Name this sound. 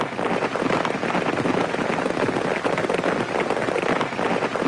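crackling noise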